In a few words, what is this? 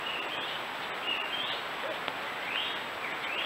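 animal calls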